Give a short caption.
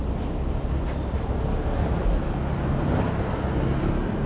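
Street ambience.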